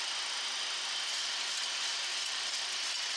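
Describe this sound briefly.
Steady rushing noise on a Boeing 737-800 flight deck in flight: airflow and air-conditioning hiss.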